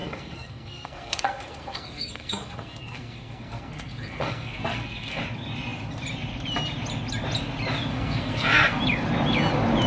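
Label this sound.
cockatiel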